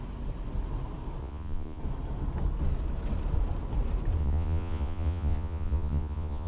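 Inside the cabin of a Honda Civic driving along a street: a steady low rumble of road and engine noise, with wind buffeting the microphone.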